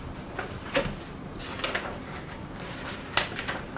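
A sheet of coloured paper rustling as it is handled and cut, with a few scattered scissor snips. The sharpest snip comes about three seconds in.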